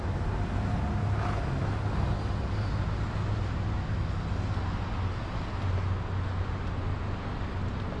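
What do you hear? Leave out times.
Urban road traffic: a steady rumble of car engines and tyres passing close by.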